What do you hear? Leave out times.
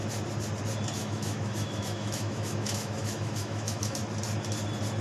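Steady low hum with a brief clatter of kitchen utensils.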